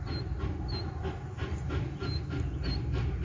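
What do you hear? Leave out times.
Train picking up speed.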